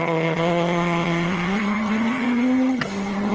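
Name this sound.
rally car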